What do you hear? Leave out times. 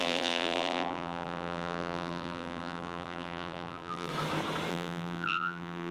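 Modified BMW M135i's turbocharged straight-six, with a big turbo and a valved iPE exhaust, accelerating hard in several runs one after another: the engine note climbs through the revs and drops back at each upshift.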